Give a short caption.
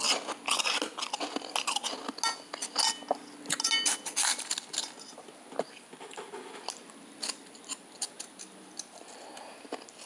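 A person chewing mouthfuls of soft, powdery blender ice: crunching in clusters of fine crackles.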